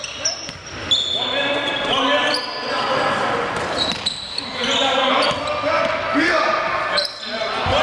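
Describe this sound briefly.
Basketball being dribbled on a hardwood court, with sneakers squeaking and players and spectators calling out indistinctly, echoing in a large gym.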